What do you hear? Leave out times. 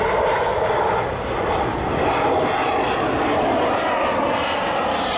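Fighter jet flying low past overhead.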